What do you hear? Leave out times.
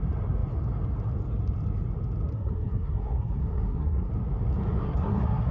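Tohoku Shinkansen Hayabusa train running along the line, heard from inside the passenger cabin: a steady low rumble of wheels and running gear.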